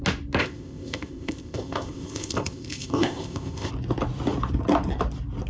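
Plastic dry-erase markers being set down and arranged on a cardboard game board, giving a scattering of light clicks and taps.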